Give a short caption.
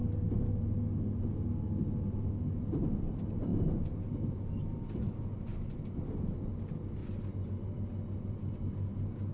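Running noise of a JR Hokkaido 789 series 1000 subseries electric train heard from inside the cabin of a motor car: a steady low rumble and hum from the wheels and running gear.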